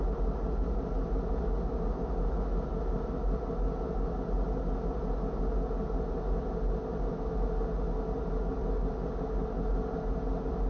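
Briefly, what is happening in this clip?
Steady low rumble of an idling engine, even and unchanging throughout, with no wheel or rail noise.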